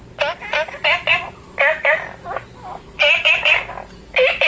綠屋民宿, 桃米里 Taiwan - Small ecological pool
Frogs chirping, Ecological pool
Zoom H2n MS+XY
10 June 2015, 13:05